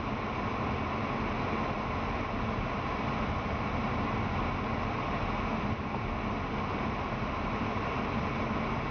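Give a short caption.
A car driving steadily, heard from inside the cabin: even road and engine noise with a faint steady hum.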